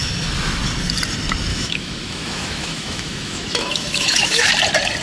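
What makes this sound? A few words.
pouring water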